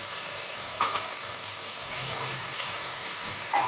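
Chopped onions and whole spices sizzling in hot oil in an aluminium pot, with a steel ladle clinking sharply against the pot twice as they are stirred.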